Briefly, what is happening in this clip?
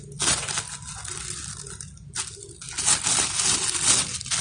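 Thin clear plastic wrapper crinkling and tearing as it is pulled open by hand, in irregular crackly bursts with short pauses.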